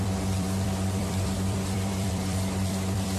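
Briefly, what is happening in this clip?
Motorboat engine running at a steady high speed, an unchanging low hum, over the rush of water and wind as the boat planes.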